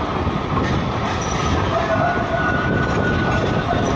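Melbourne B2-class articulated tram running on its street rails as it pulls away, mixed with city street noise; a thin high whistling tone sounds for about two seconds in the middle.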